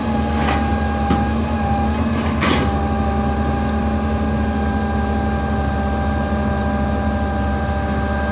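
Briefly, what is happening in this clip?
Hitachi UH07 long-arm hydraulic excavator's diesel engine running steadily under load while it digs and swings soil.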